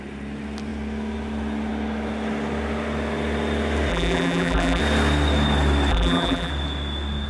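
A car passing by on a street: its engine and tyre noise grow louder to a peak about five seconds in, then fade away.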